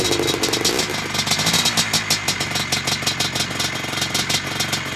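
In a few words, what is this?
motorcycle engine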